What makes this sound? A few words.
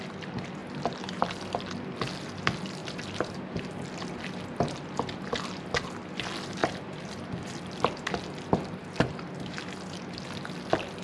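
egg cracking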